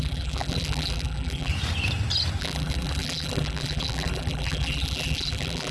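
A cageful of netted munias, mostly Javan munias, shuffling and fluttering against the cage bars with soft taps, and giving short high chirps now and then, the loudest near the end.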